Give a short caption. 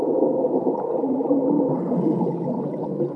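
Underwater-style sound-design soundscape: dense low gurgling and bubbling under drawn-out moaning tones. It starts abruptly and swells and ebbs throughout.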